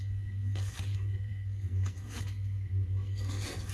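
Baseball cards being flipped through by hand, one card slid from the front of the stack to the back at a time: a few faint, soft slides and flicks of card stock over a steady low hum.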